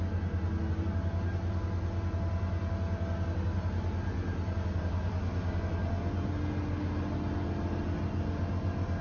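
Komatsu PC1250 excavator's large diesel engine running steadily under load while the bucket digs, heard from inside the cab as a deep, pulsing drone, with faint higher tones coming and going.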